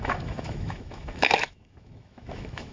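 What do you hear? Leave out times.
Mountain bike rattling and knocking as its tyres roll down over rocks, with irregular clattering throughout.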